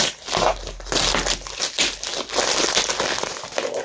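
Clear plastic shrink-wrap crinkling and tearing as it is peeled off a cardboard camera box, in a rapid, irregular run of crackles.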